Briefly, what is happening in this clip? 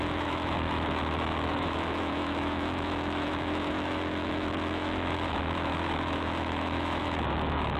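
XY250STXE quad's engine running loud and without a break as it is ridden along dirt and grass tracks, its pitch rising and falling with the throttle, picked up by a microphone mounted on the quad.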